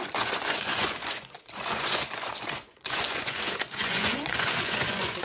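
Thin plastic polybag crinkling as hands tear it open and handle it, with loose plastic Lego bricks rattling inside. Two brief pauses come about one and a half and two and a half seconds in.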